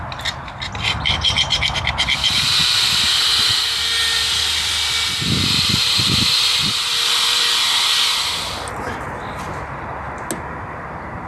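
Aerosol spray can rattled with fast, even shakes for a couple of seconds, then sprayed in a steady hiss for about six seconds before cutting off; a single sharp click near the end.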